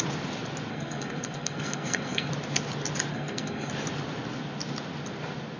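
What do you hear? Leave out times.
Typing on a computer keyboard: irregular runs of key clicks.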